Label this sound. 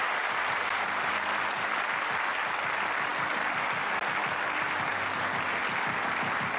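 applause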